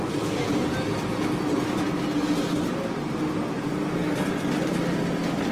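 Vintage wooden tramcar of Lisbon's tram 28 running along its street rails, heard from inside the car: a steady rumble and rattle of wheels and body, with a steady low tone running through it.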